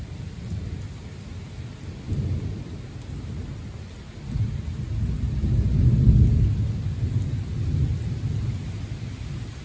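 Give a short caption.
Thunder rumbling in long rolls over steady rain.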